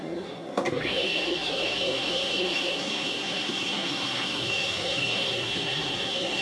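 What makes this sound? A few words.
table saw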